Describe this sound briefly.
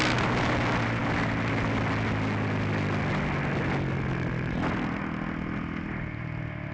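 A 150 cc go-kart engine heard from on board, running hard around the track.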